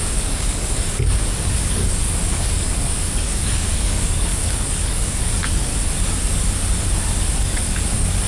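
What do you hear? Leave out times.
Insects chirping in a steady high drone.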